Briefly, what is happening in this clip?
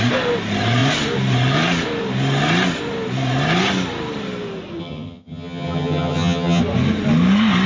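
Nissan Patrol off-roader's engine revving hard in repeated surges as it claws up a deep mud trench.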